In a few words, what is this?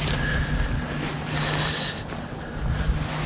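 breathing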